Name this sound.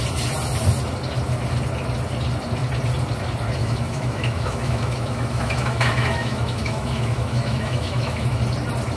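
water tap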